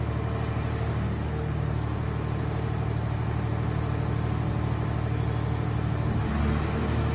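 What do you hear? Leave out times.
Hydraulic power unit of a movable car baler running with a steady drone while the press works.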